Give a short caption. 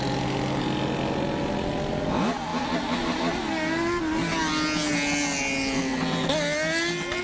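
Many motorcycle engines running together in a large group ride, with other bikes revving up and down around the rider over steady wind and road noise.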